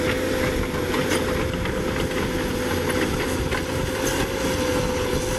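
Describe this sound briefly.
CAT 320D hydraulic excavator running, its six-cylinder diesel engine and hydraulics making a steady drone with a high whine that wavers slightly in pitch, over a light rattle of the machine's steel parts.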